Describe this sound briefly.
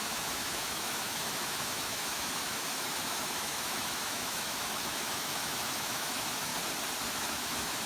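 Waterfall pouring down a rock cliff: a steady, even rush of falling water, more hiss than rumble.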